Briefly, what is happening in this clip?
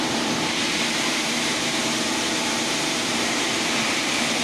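Radial-arm stone polishing machine running, its spinning abrasive head grinding across a wet stone slab: a steady hiss over a motor hum, the hiss thinning briefly a few times as the head is moved.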